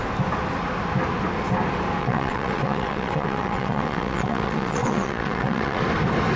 Recording of a Saturday afternoon with a distant construction site banging.
Recorded with UNI mics of a Tascam DR100 mk3.
województwo małopolskie, Polska